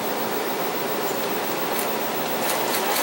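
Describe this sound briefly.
Home sewing machine stitching a seam through cotton patches.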